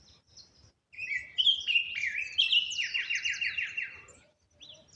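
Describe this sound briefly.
A black-and-yellow grosbeak.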